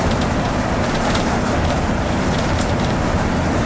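Bus running on the road, heard from inside the passenger cabin: a steady low engine and road rumble with a few light rattles.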